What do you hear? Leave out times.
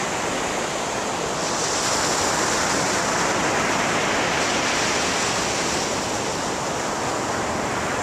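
Sea surf breaking on a sandy beach.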